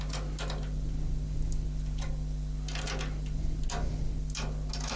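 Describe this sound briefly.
Drum key turning the tension rods of a snare drum a quarter turn at a time while tightening a new batter head: a scatter of small, irregular metal clicks and ticks.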